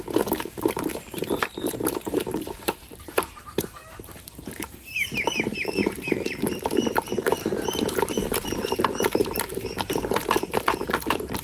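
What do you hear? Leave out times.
Repeated knocking and scraping, most likely a pot of porridge being stirred.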